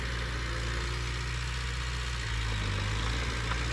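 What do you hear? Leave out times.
Bulldozer's diesel engine running steadily.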